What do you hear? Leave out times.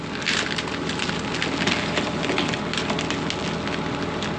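Steady run of crackles, snaps and rustles from storm debris and maple pipeline being pulled and handled, over a steady engine hum.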